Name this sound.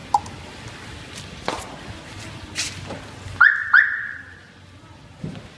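car alarm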